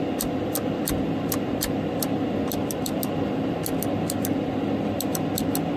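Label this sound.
keyboard switch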